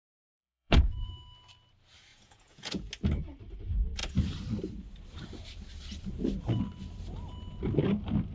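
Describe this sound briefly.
Car interior sounds.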